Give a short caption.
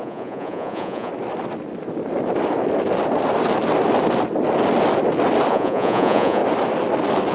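Wind buffeting the camera microphone.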